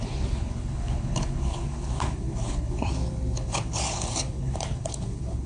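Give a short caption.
Snap-off utility knife cutting and scraping at packing tape and plastic wrap on a cardboard box, with scattered small clicks and rustles as the box is handled.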